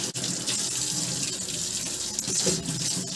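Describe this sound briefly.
Kitchen tap running into a stainless steel sink, the stream splashing over a raw leg of lamb turned under it by hand; the splashing rises and falls as the meat moves through the water.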